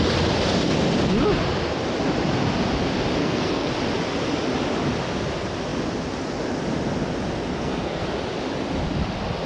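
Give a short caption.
Sea surf washing and breaking against shore rocks, with wind buffeting the microphone. The rushing swells and falls.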